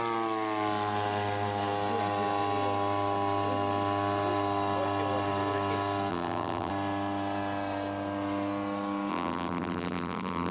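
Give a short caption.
Engine and propeller of a radio-controlled Curtiss Jenny biplane model droning steadily in flight.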